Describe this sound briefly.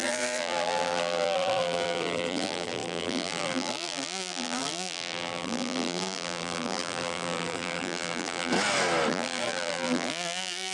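Dirt bike engine revving up and down again and again, its pitch rising and falling many times as the rider spins the bike in circles on loose dirt.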